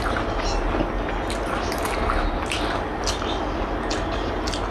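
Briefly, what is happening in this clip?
Close-up eating sounds: chewing and biting with many small wet clicks, over a steady low hum.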